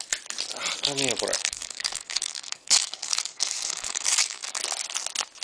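Foil wrapper of a hockey trading-card pack crinkling and crackling irregularly as it is handled and opened.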